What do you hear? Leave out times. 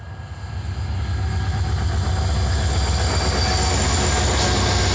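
Norfolk Southern diesel-electric freight locomotives passing close by.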